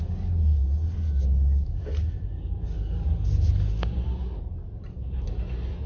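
A steady low background rumble, with a few faint clicks.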